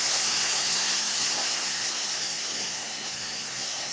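Citrus juice and crêpe sauce sizzling in a hot copper pan on a tableside burner: a steady, loud hiss.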